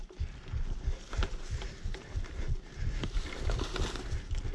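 Mountain bike ridden over a bumpy dirt trail: irregular knocks and rattles from the bike and its handlebar-mounted camera, over a rumble of tyres on dirt and dry leaves.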